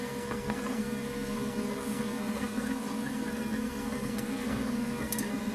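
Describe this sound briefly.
A few sharp clicks and scrapes of electrical wires being handled at a junction box.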